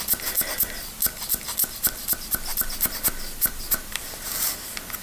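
Sharp, evenly spaced clicks, about four a second, as a small pen-like tool is worked over paper to spatter ink across a card. The clicks thin out near the end.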